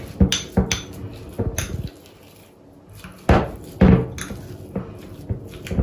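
A metal fork clinking and scraping against a small glass bowl as it mixes a thick tuna and mayonnaise paste. The taps come irregularly, with a short pause about two seconds in.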